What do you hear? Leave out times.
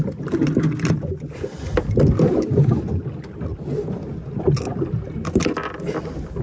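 Ambience of a small fishing boat on the water: an uneven low rumble of water against the hull that swells and fades. Many short knocks and clicks are scattered through it, from handling on the fibreglass deck as a hooked fish is unhooked with pliers.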